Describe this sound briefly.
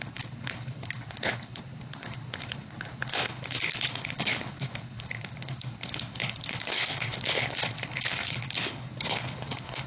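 Foil Pokémon card booster pack being torn open and its wrapper crinkled: a dense run of crackles with a few sharper snaps.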